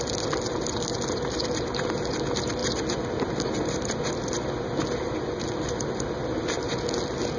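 African pygmy hedgehog chewing a piece of fish fillet: faint, irregular little wet smacks and clicks over a steady hiss.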